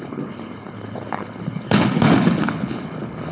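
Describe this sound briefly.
Fireworks show.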